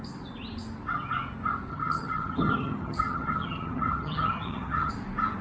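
An animal call, one short note repeated evenly about three times a second, with higher bird chirps scattered over it. A few sharp knocks come from handling the saw.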